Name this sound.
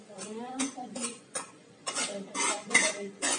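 pot stirring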